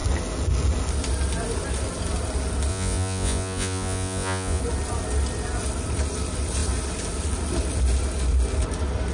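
Wagyu slices sizzling on a charcoal tabletop grill's wire mesh, with a few light clicks and a couple of dull knocks from metal tongs handling the meat, over a steady low hum.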